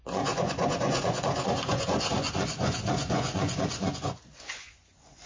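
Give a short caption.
Screwdriver tip scraping rust off a car's steel sill in rapid rasping strokes.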